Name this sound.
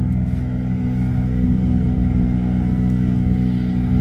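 car engine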